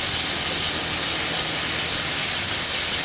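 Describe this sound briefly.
Steady hiss of water spraying from garden watering, swelling slightly now and then.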